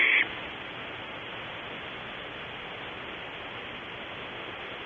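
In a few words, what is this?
barn owl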